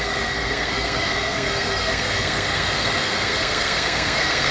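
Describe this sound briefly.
Airbus A330 jet engines at taxi power.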